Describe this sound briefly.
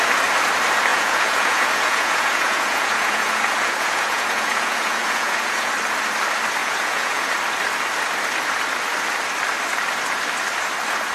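Audience applauding.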